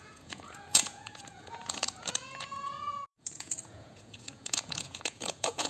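Foil lid of a plastic snack cup crinkling and tearing as it is peeled back, in bursts of crackles, with the densest crackling near the end. A short rising call cuts across the middle, and the sound drops out briefly just after it.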